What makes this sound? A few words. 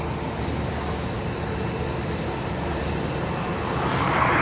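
diesel locomotive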